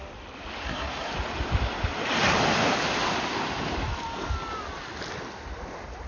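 North Sea surf breaking on the beach: one wave swells up about two seconds in and then washes out. Wind buffets the microphone throughout.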